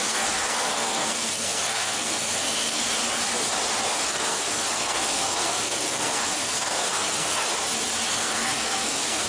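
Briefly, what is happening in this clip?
Air-driven primer spray gun spraying water onto an engine block as a makeshift pressure washer, rinsing off oven-cleaner degreaser. A few short spurts come first.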